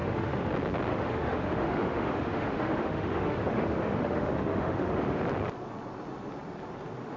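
Saturn IB rocket's eight kerosene-fuelled H-1 first-stage engines in flight just after liftoff: a loud, steady rush and rumble. About five and a half seconds in it drops to a quieter, thinner sound with less low rumble.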